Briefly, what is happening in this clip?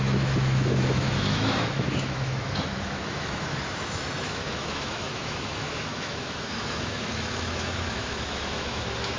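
Road traffic.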